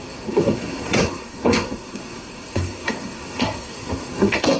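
Cast-iron wood lathe tailstock being slid along and worked off the end of the lathe bed: a string of sharp metal clunks and knocks, about seven, with two close together near the end.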